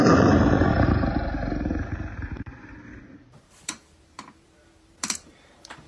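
A loud, rough roar that fades away over about three and a half seconds, followed by a few faint clicks.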